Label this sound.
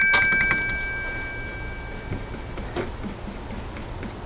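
metal clang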